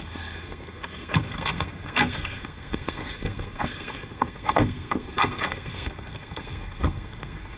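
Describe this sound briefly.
Padlock and metal hasp on a wooden door being handled: a string of sharp metal clicks and knocks at irregular spacing.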